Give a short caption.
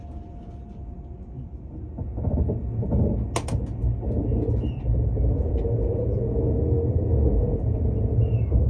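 Thunderbird limited express electric train, heard from inside the carriage, pulling out of the station.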